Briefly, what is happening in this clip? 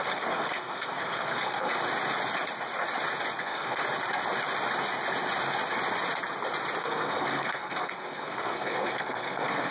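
Hail and heavy rain falling together on grass, concrete and pavement: a steady, dense hiss of rain with sharp ticks of hailstones striking through it.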